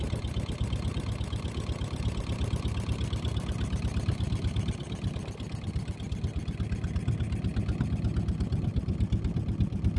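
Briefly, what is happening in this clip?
Wickström AC inboard motorboat engine running steadily with an even, rapid firing beat while the boat is under way.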